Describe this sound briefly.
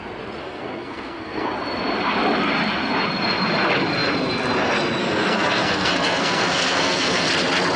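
Aero L-39 Albatros jet trainers' turbofan engines flying past.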